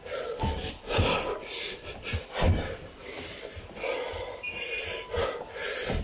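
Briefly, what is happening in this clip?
A man breathing hard, with loud wheezing, gasping breaths, exhausted from doing burpees. A few dull thumps.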